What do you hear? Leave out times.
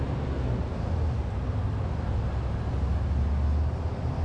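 Street traffic.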